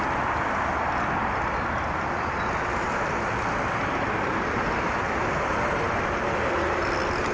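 Steady traffic noise from a busy multi-lane road alongside, with a low engine drone joining near the end.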